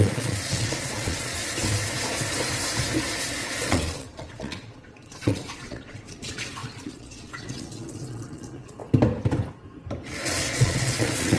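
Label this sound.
water tap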